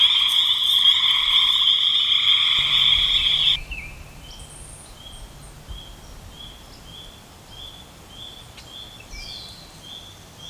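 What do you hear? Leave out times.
A loud, dense chorus of frogs calling continuously at a pond, mostly high and shrill.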